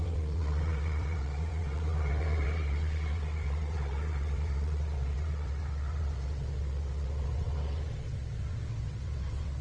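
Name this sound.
engine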